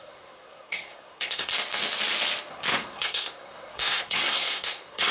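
Stick (arc) welder's arc crackling and sizzling as the electrode burns on a mild-steel bracket. It starts about a second in, then breaks off and restarts several times in short bursts.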